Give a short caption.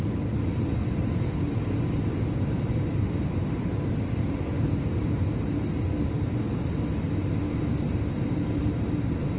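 Airliner's turbofan engines heard from inside the passenger cabin in flight: a steady, even low rumble with a faint constant hum.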